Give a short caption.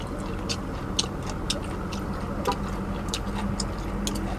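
Close-up chewing and crunching of crispy fried chicken.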